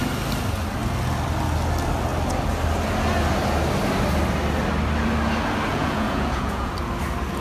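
Steady rumble of road traffic, swelling and fading once around the middle as a vehicle passes.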